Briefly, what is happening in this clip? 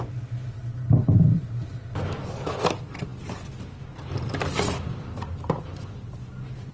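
Handling sounds on a wooden workbench: paper rustling and crinkling, with a few sharp knocks and taps.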